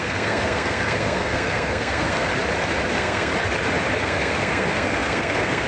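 Waterfall and stream water rushing over boulders: a loud, steady roar with no breaks.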